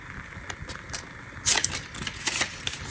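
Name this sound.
paper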